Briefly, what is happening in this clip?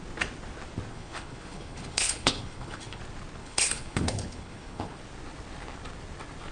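Irregular sharp clicks and knocks from hands-on work with hard candy.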